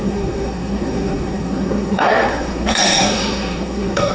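Metal cake-cutting utensils (a cake knife and a cake server) clinking sharply against hard dishware twice, about three-quarters of a second apart. The second clink rings briefly, and a lighter tap comes near the end.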